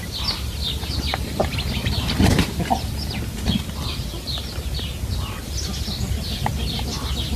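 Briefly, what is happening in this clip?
Kosovo tricolour (Tringjyrshe) chickens.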